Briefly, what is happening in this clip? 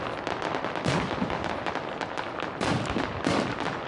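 Aerial fireworks shells bursting in rapid succession.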